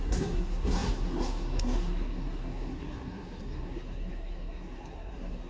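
Hong Kong double-decker electric tram running along its rails, heard on board: a steady rumble with several sharp clacks in the first two seconds and a faint steady whine.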